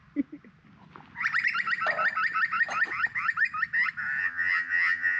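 A bird calling close by: a fast run of repeated call notes, about four a second, starting about one and a half seconds in and lasting some four seconds.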